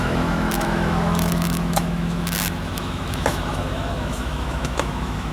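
Small circuit board handled in the fingers and against a soldering iron: light rustles and three sharp clicks, the loudest in the middle, over a steady low hum.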